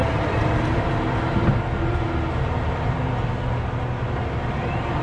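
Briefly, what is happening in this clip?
Excavator's diesel engine running steadily under working load.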